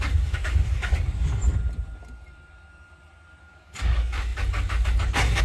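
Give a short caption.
Nissan SR20DET four-cylinder turbo engine being cranked on the starter in two bursts with a pause between, the compression pulses coming in a quick even rhythm. It is trying to start on a newly installed Megasquirt ECU, and it does not keep running after either burst.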